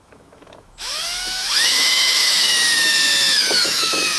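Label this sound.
drill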